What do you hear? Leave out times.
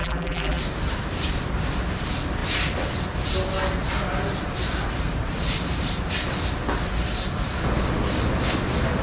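Stiff deck brush scrubbing a wet tile floor in quick, repeated back-and-forth strokes, over a steady low hum.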